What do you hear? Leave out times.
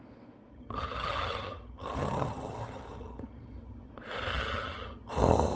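A man breathing loudly close to the microphone.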